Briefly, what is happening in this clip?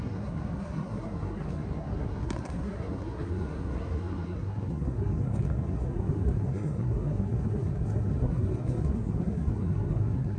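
Airliner cabin noise in flight aboard an Airbus A330-300.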